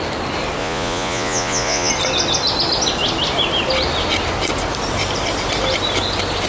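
Bushcraft knife carving the end of a peeled wooden pole, with short, sharp shaving strokes starting about halfway through, the loudest near the end. Earlier, a songbird sings a fast trill of falling notes.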